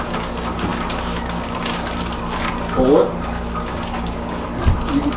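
Steady low hum and room noise with light handling sounds, a brief murmur of a voice about two and a half seconds in, and talk starting near the end.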